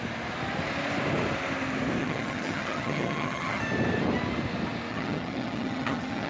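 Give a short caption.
John Deere 6215R tractor's six-cylinder diesel engine running under load while it pulls a Maschio rotary tiller through the soil.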